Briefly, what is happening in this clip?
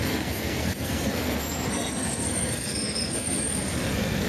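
A city bus passing close by.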